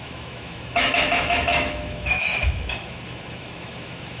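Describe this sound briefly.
Kitchenware clattering.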